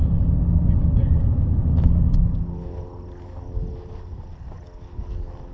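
Engine and road rumble inside a moving car's cabin, a low steady drone with a hum. It drops off abruptly a little under three seconds in, leaving a much quieter stretch.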